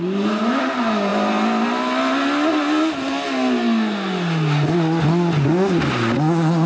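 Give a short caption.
Rally cars passing the spectator one after another, a Peugeot 208 R2 and a Renault Clio S1600 among them. Each engine is revved high, its pitch rising and falling with gear changes and lifting off for corners. There are four separate passes.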